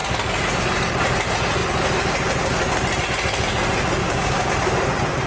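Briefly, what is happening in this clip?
Gardner 3LW three-cylinder diesel engine running after its first start, with a fast, even firing beat.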